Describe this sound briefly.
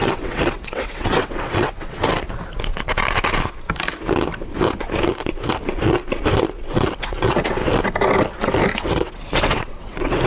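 Close-miked biting and chewing of powder-coated reshaped ice, a dense, continuous run of crisp crunches and crackles.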